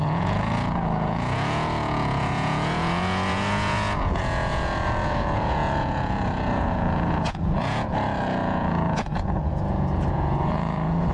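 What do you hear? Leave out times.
Mercedes C63 AMG's 6.2-litre naturally aspirated V8, run catless on long-tube headers, heard from behind at the exhaust, with the revs rising and falling over and over.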